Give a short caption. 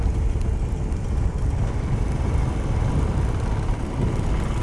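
Motorcycle running steadily while being ridden, its engine drone mixed with a dense low rumble of wind and road noise.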